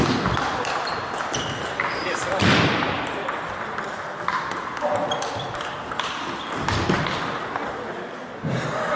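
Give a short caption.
Table tennis ball clicking off rackets and the table in quick rallies, with gaps between points.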